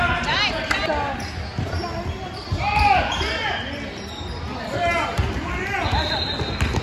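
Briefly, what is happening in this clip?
Basketball game on a hardwood gym floor: a ball bouncing and thumping amid players' and onlookers' voices calling out.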